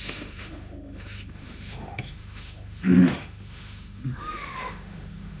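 An animal calling: one short loud call about three seconds in, then a higher call that bends and wavers in pitch about a second later.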